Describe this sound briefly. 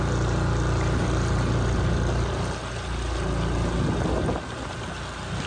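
Dinghy outboard motor running steadily under way, with water rushing and churning along the inflatable's hull.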